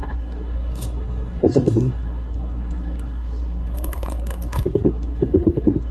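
A plastic action figure and its small accessory handled and fitted together by hand: two short clusters of quick plastic clicks and rattles, one about one and a half seconds in and another around four and a half to five and a half seconds in.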